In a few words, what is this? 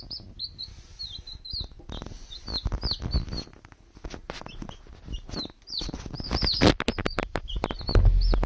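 chick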